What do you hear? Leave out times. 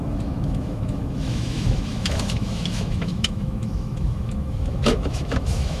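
Interior noise of a car on the move: a steady low road and engine rumble.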